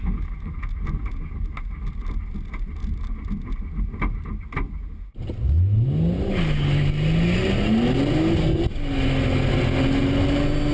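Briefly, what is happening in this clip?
Nissan Stagea wagon driven at speed. For the first two-thirds there is a steady rush of wind and road noise with the engine low underneath.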